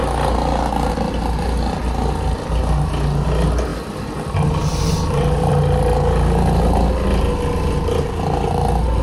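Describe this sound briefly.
Electric floor machine running, its motor humming steadily as the pad scrubs the carpet.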